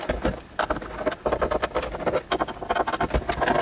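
Irregular light clicks and knocks of a Lambda 8300 home computer's plastic case being turned over and handled on the bench.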